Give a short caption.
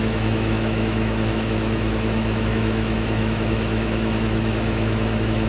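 Steady electrical hum with several constant low tones over an even hiss: room tone. No separate carving sounds stand out.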